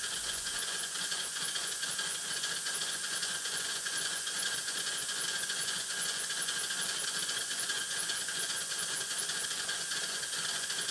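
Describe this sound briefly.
Home-built 3/4-inch-scale Heisler geared locomotive running on compressed air instead of steam: a steady hiss of air exhausting from its cylinders along with the sound of its running gear. It is being run in to check its timing and lubrication.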